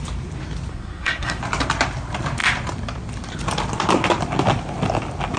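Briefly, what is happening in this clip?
Small plastic skateboard rolling slowly over paving slabs, its wheels rumbling low, with scattered sharp clacks.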